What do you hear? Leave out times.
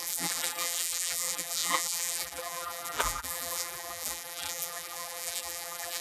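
Stones being handled and set into a dry-stone wall: a handful of sharp stone-on-stone knocks spread through, between the rustle of dry fallen leaves and the scrape of earth scooped by hand.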